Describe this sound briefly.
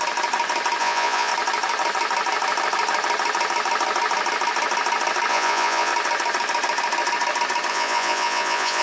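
Olds & Sons Huxtable hot air (Stirling) engine running at speed: a fast, even mechanical clatter from its piston, linkage and flywheel.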